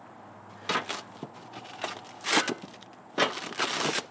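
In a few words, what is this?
packaging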